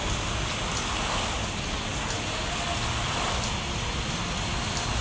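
Fountain water jets spraying and splashing into the pool, an even hiss, over a steady low rumble of road traffic.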